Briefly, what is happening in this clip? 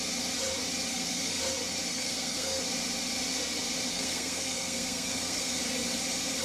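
Steady hiss of an air mister blowing onto the cut of a small CNC lathe turning 6061 aluminium, over the hum of the running spindle and air compressor.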